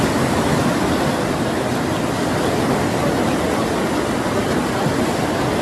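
Fast-flowing floodwater rushing past a bridge in a loud, steady, unbroken wash of noise that cuts off suddenly at the end.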